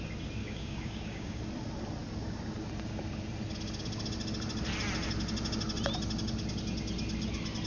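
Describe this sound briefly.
Calling wildlife.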